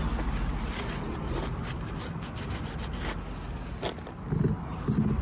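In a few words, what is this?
ambience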